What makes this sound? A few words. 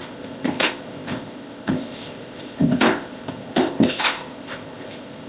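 footsteps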